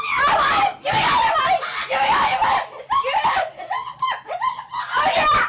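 Girls screaming in repeated high-pitched shrieks while scuffling in a play fight, mixed with some laughter.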